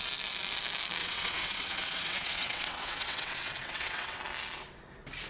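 Polyurethane mounting foam hissing steadily out of a foam gun's nozzle as a bead is laid along a milled drywall groove, cutting off about five seconds in.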